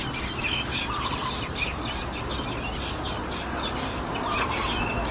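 Unseen birds calling in the trees: a running series of short, high, falling chirps, about two or three a second, over a steady high whine, with one sharp click near the end.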